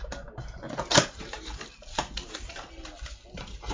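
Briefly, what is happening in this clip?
Cardboard trading-card blaster boxes being handled on a table: a string of irregular clicks, knocks and scrapes.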